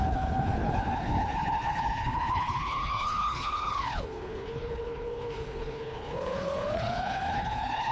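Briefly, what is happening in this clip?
FPV racing quadcopter's brushless motors and propellers whining in flight, the pitch gliding up and down with throttle.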